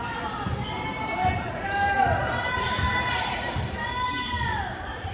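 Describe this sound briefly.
Basketball game sounds in a large, echoing gym: a ball bouncing on the hardwood floor and sneakers squeaking in many short chirps as players cut and stop.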